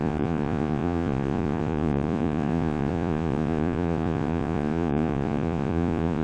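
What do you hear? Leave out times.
Steady drone of the Tecnam P2002 Sierra's Rotax 912 flat-four engine and propeller at constant power in flight, heard from inside the cockpit.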